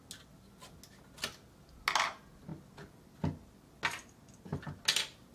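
Plastic clicks and knocks from handling an AP Bobinquick-135 bulk film loader, a dozen or so separate sharp clicks as parts are fitted and removed and its hinged lid is shut near the end.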